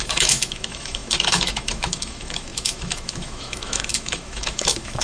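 Typing on a computer keyboard: irregular keystrokes, some in quick runs.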